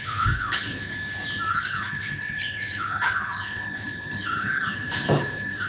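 A bird calling repeatedly, a short rising note about every one and a half seconds, with fainter, higher chirps between the calls and a steady thin high tone underneath.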